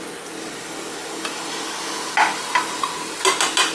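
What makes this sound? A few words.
soda can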